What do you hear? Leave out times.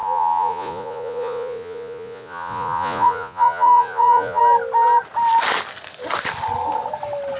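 Zebra doves (perkutut) cooing: several overlapping calls.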